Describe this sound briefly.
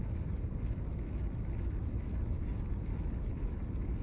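Steady wind buffeting the microphone, a low rumbling rush.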